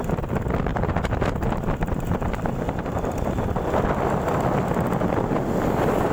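Wind buffeting the microphone over a steady low rumble, typical of filming from a moving open vehicle.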